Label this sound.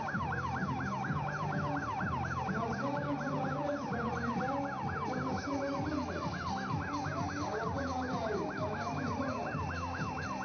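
siren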